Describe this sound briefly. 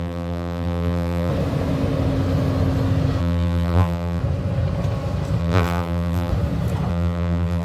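Hyundai crawler excavator's diesel engine running steadily under load as the bucket digs into the hillside soil. A few sharp scraping knocks of the bucket against the earth stand out.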